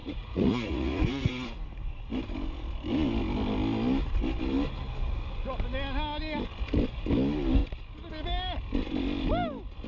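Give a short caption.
Single-cylinder dirt bike engine being ridden along a rough trail, its revs rising and falling over and over as the throttle is worked on and off.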